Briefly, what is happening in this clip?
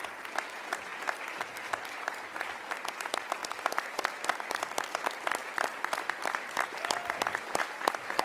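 Audience applauding: many hands clapping, dense and steady.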